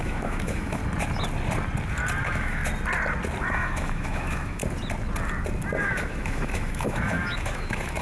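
A horse walking in hand on a sandy yard, its hooves giving scattered soft clops, while birds call several times in short cries.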